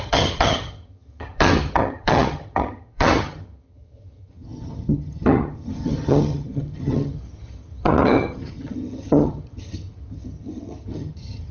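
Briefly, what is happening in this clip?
Oak being worked with hand tools: a quick run of sharp wooden knocks as a dovetailed oak panel is driven together.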